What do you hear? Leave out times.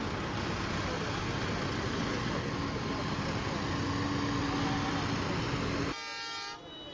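Farm tractors driving past at close range, their engines loud, with horns sounding over the engine noise.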